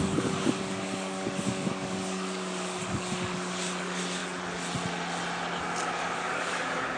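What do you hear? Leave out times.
Electric quarter-scale SIG Piper Cub RC model in flight.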